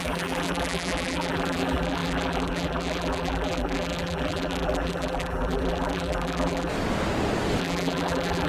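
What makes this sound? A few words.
ocean waves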